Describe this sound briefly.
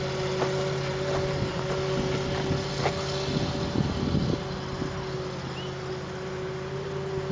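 Truck engine of a small fire tanker, a converted logging tanker, driving up a dirt road.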